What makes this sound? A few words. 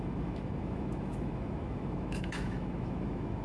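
cutlery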